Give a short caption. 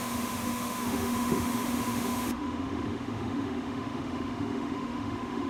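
Steady hum of an electric fan motor with a thin, high held whine over a hiss.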